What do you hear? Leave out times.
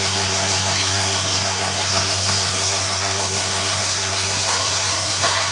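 Vibratory bowl feeder and linear track feeder running, a steady loud electric buzz with a low hum at its core, over an even rattling hiss of small parts travelling along the vibrating tracks.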